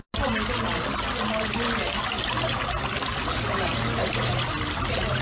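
Water trickling and splashing in a stone garden fountain, a steady, even noise.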